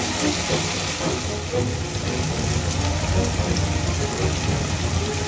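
Diced potatoes and spice masala sizzling steadily in oil in a kadai, with a steady low hum underneath.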